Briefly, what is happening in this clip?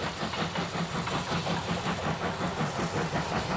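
C57 steam locomotive and its train approaching.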